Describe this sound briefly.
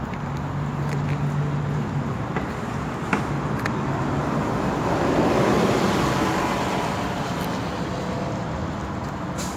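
Road traffic going by: a steady hum of vehicles.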